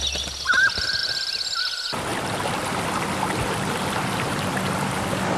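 A bird's high, rapid trill and a short whistled note. About two seconds in, a sharp cut to the steady rush of a shallow, rocky river.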